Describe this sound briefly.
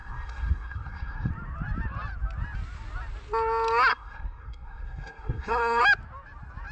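A flock of geese honking continuously.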